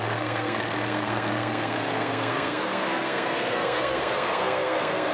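Top alcohol funny car's engine idling steadily at the starting line, then launching about two and a half seconds in, its pitch sweeping up into a loud full-throttle run down the strip.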